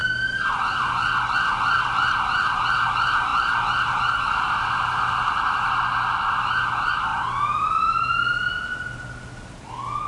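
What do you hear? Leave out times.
Emergency vehicle siren.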